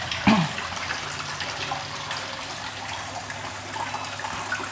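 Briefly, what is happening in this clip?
Soft fizzing and faint crackle of soapy foam on water in a plastic basin, over a low steady hum.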